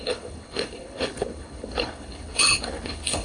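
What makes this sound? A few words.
chewing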